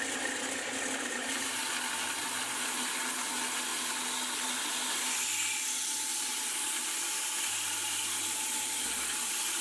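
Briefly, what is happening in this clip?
CNC milling machine, a Precision Matthews PM-25MV with its spindle driven by a DMM DYN4 AC servo motor, cutting aluminium with an end mill: a steady machining noise with a strong hiss and humming tones.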